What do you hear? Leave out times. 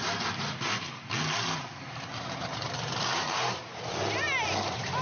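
Monster truck engine revving hard again and again, pitch rising and falling as it drives up onto and over a car, with repeated sharp thuds.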